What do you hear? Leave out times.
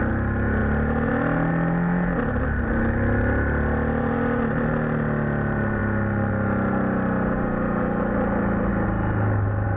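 Motorcycle engine running on a winding descent.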